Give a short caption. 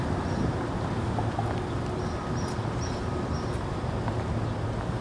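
Downtown street traffic: a steady low rumble.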